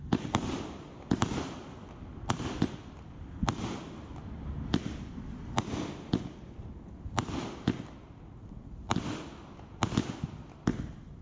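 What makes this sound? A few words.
fireworks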